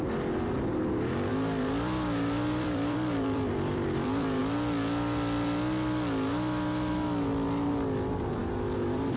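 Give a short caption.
In-car sound of a wingless 410 sprint car's methanol V8 running at racing speed on a dirt oval.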